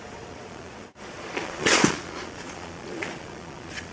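Battery charger charging a 12-volt lead-acid battery bank, giving a low steady hum, with a short rustle of handling noise about two seconds in.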